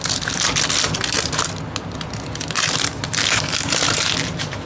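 Foil wrapper of a trading-card pack being torn open and crinkled by hand, in two spells of crackly rustling, the second starting near the three-second mark.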